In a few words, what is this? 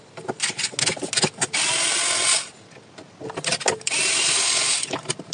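electric screwdriver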